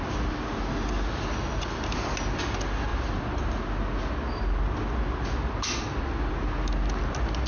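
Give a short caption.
Scattered light metallic clicks and clinks of small steel parts being handled and fitted onto the governor linkage of an inline diesel injection pump, over a steady low rumble.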